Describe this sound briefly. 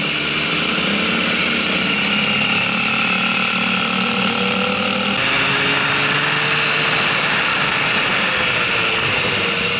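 Motorcycle engine running under way, its pitch rising and falling with the throttle through the bends.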